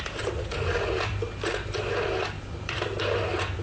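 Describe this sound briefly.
Telephone dial being turned for a number.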